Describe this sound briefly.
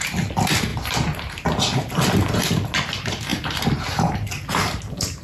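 A pug and a Pekingese eating dry kibble from their bowls.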